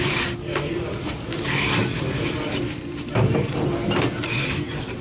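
Wooden beehive frame parts being fitted together by hand: a solid grooved bottom bar scraping and sliding into the slots of the end bars, with a few sharp knocks of wood on wood.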